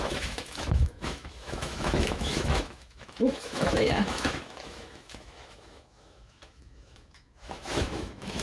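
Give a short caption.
Diamond painting canvas with its clear plastic protective film crinkling and rustling as it is handled and unrolled, in bouts with short pauses.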